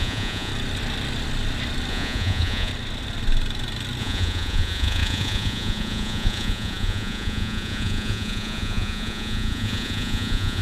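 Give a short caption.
ATV engine running as the quad rides slowly along a dirt trail, its note rising and falling with the throttle.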